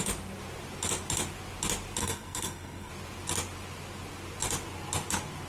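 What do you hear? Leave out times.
A dozen or so faint computer mouse clicks at irregular intervals, many in quick press-and-release pairs.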